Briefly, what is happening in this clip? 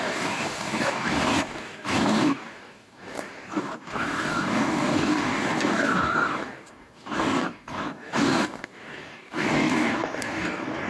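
Traxxas TRX-4 RC crawler with a brushless motor driving over dry leaves and sticks: a thin motor whine that rises and falls with the throttle, broken by brief crunches and scrapes as the tyres and chassis go over the debris.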